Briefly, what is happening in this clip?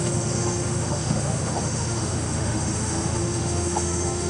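Boat's outboard motor running steadily with a low hum, with insects chirping in a regular, evenly repeating high-pitched pulse over it.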